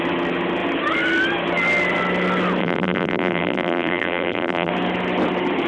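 Motorboat engine running steadily at towing speed, under a constant rush of wake water and wind.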